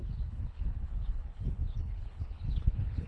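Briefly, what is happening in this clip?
Wind buffeting a phone microphone outdoors, an uneven low rumble, with faint bird chirps in the background.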